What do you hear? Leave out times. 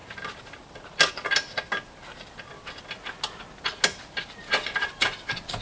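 Scattered clinks and knocks of metal parts as a Jaguar XJ front hub assembly with its brake disc is worked onto the lower suspension joint, coming in short clusters of small clicks.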